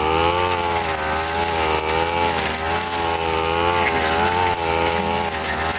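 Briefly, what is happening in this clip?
Backpack brush cutters running hard while cutting undergrowth and ferns.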